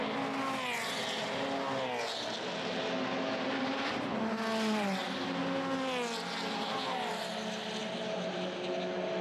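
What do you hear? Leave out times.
Several Toyota GT86 race cars pass one after another at racing speed, exhaust loud, each car's engine note falling in pitch as it goes by.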